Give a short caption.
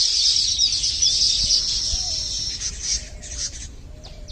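Baya weaver colony chattering.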